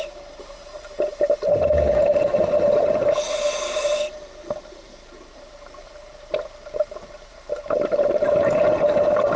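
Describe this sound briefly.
Scuba diver breathing through a regulator underwater.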